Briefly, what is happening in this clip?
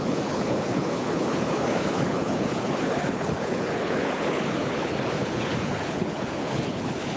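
Ocean surf breaking on the beach: a steady wash of waves with only slight swells in loudness.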